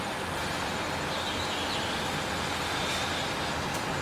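An EH500 electric locomotive hauling a freight train rolling slowly into a station, a steady low rumble of the locomotive and wagons on the rails. A faint high whine comes and goes in the middle.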